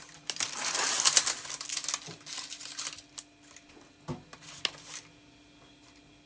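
Clear plastic raspberry punnet being opened and handled, its thin plastic crinkling for a couple of seconds, then two light clicks as berries are picked out.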